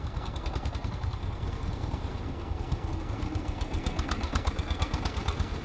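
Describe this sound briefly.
Wooden long-tail boat's engine running steadily under way, a low, fast, even chugging.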